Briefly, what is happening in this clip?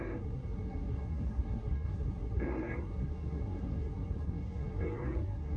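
Commuter train's horn sounding a series of blasts over the steady low rumble of the moving train: one long blast.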